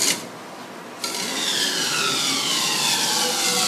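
Mimaki JV33 print-head carriage pushed by hand along its rail with the power off. From about a second in there is a steady rubbing whir, with a pitch that falls slowly as the carriage travels.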